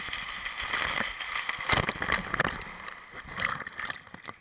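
Water rushing and splashing around a rider sliding down an enclosed water-slide tube, full of crackles and knocks. It dies away near the end as the rider plunges into the splash pool.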